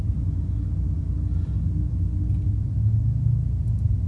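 Steady low background rumble with a faint constant hum.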